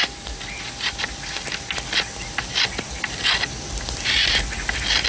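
A series of light, irregular clicks and taps, with a short scraping rustle about four and a half seconds in.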